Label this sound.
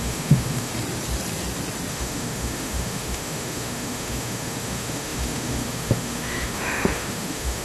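frying meat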